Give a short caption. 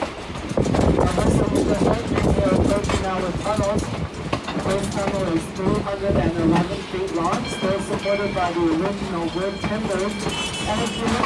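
Steam-hauled passenger train running on the track, heard from the car's open platform: steady rolling noise with wheels clacking over the rail joints. People are talking over it.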